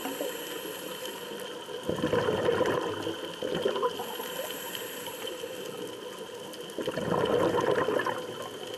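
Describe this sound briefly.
Scuba diver breathing through a regulator underwater.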